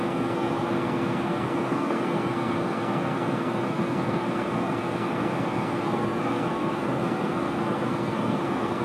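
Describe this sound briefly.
Steady hum and whir of a series 485 electric train's onboard equipment, such as its air conditioning, heard inside the passenger car while the train stands at a station, with one constant low tone under the noise.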